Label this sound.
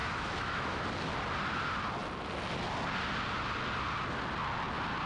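wind noise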